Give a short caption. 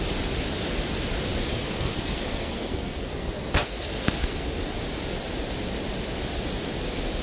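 Water pouring over a concrete dam spillway in a loud, steady rush.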